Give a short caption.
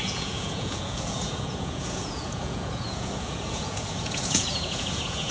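Spring forest ambience: small birds singing in trills over a steady low hiss.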